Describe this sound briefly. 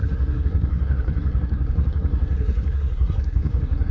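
ATV engine revving up and down repeatedly as it is ridden off road.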